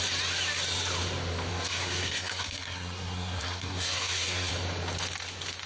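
Cat 320C excavator's diesel engine running with a steady low drone while its Log Max 5000 single-grip harvester head works a felled stem: wood cracking and splintering, with two louder rushes of noise about a second long. The sound fades out near the end.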